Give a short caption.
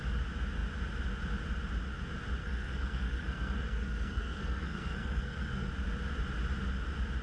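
Tanarg microlight trike's engine and pusher propeller droning steadily in cruise flight, with wind rushing over the wing-mounted microphone.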